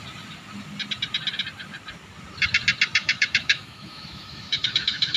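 A bird calling in three rapid trills, each about a second long, of roughly nine short, sharp notes a second.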